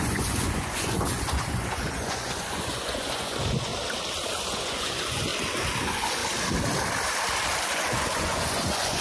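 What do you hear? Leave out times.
Water rushing through a breach in a beaver dam in a small canal, with wind buffeting the microphone in irregular gusts.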